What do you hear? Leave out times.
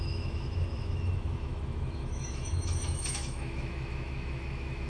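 Diesel railcar running along the line, its engine giving a steady low rumble.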